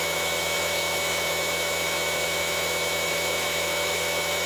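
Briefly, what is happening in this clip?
A small electric motor, such as a hobby DC motor or a mini drill, running at a steady speed with a steady high-pitched whine.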